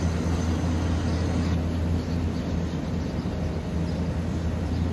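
Steady outdoor ambience with a constant low rumble and no single standout event.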